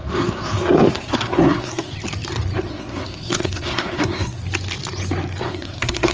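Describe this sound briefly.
Wet rice bran mash being squeezed and mixed by hand in a basin: irregular squelching and squishing.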